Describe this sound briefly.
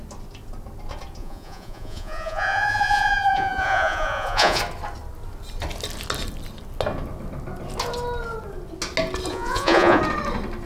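A wooden spoon stirs and scrapes cooked rice in a ceramic bowl, with knocks and clatter.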